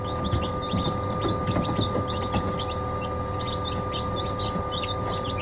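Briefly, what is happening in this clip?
Newly hatched chicks peeping: many short, high-pitched peeps in quick runs throughout.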